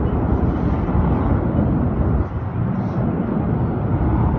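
Steady low outdoor rumble of wind and distant street traffic heard from a high observation deck, dipping briefly about two and a half seconds in; the fountain jets are not yet running.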